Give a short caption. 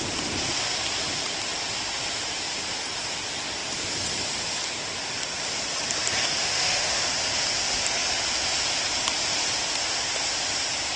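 Heavy surf of large storm waves breaking and washing over a rocky shore.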